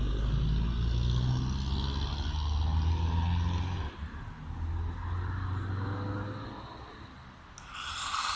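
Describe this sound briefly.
An angle grinder cuts into a metal lamp post.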